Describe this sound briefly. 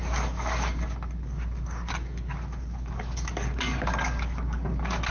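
Solar panel cable being pulled through the metal frame of an infrared barrier tower: light scraping with scattered clicks.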